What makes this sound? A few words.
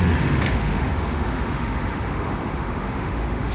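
car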